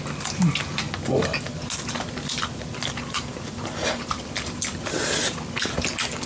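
Close-miked eating sounds of several people biting into and chewing boiled shrimp and roast beef: many short, sharp wet clicks, smacks and crunches, with a brief hiss about five seconds in.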